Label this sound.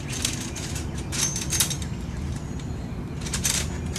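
animal trap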